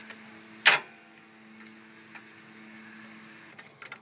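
A single sharp metallic clink of a spark plug socket and extension about a second in, then a faint steady hum, and a run of light ticks and rattles from the tools near the end.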